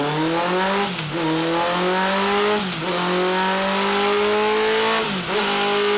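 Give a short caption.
Honda CB1300 SuperFour's inline-four engine running on a dynamometer through a Delkevic X-Oval titanium exhaust.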